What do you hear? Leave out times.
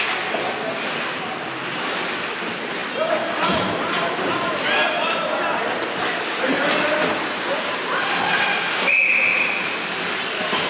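Ice hockey rink ambience in an echoing arena.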